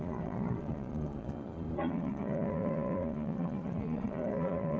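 Magic Roundabout train kiddie ride running, heard from inside its body: a steady low rumble from its drive, a sharp click about two seconds in, then two long horn-like toots from the ride's sound unit.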